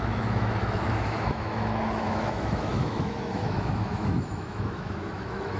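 Heavy diesel mobile crane truck on a KAMAZ chassis driving along a road: a steady low engine drone with tyre and road noise.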